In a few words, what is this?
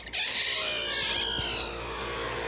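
door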